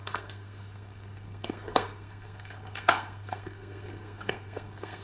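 Paper packaging being handled and opened by hand: rustling with a few sharp crinkles, the loudest about two and a half seconds in, over a steady low hum.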